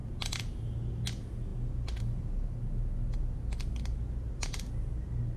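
Sharp, irregular wet clicks, about eight of them, as slimy fingers press together and pull apart while handling halfbeak innards, over a steady low hum.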